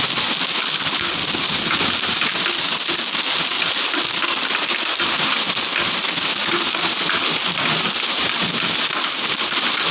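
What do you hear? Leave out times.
Hail and heavy rain pelting wet concrete paving: a dense, steady hiss with many sharp clicks of hailstones striking.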